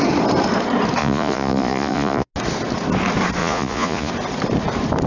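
Dog sled moving over snow behind a team of sled dogs: a steady, choppy crunching and pattering of runners and paws on snow. It cuts out briefly about two and a half seconds in.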